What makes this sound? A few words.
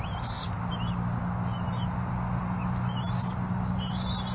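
bird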